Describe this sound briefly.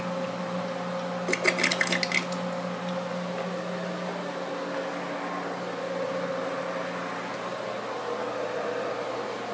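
A 1969–1983 American Standard Albrook urinal flushing.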